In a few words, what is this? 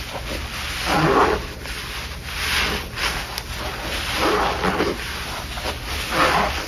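sponge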